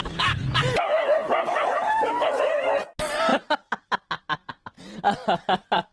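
A dog yelping and whining, then a run of laughter in short, evenly spaced 'ha' pulses, about four a second.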